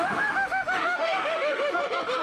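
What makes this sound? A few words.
laughter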